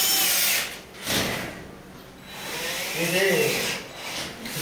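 Cordless drill driver running in short bursts, its whine rising and falling, driving screws through plasterboard ceiling sheets into the furring frame. A single knock about a second in.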